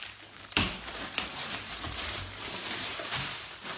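Clear plastic product packaging crinkling and rustling as it is handled, with one sharp click about a second in.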